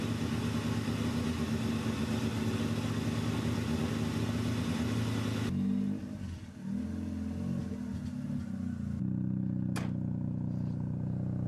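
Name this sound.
car engine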